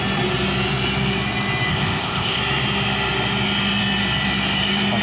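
An engine running steadily at constant speed, a low even drone.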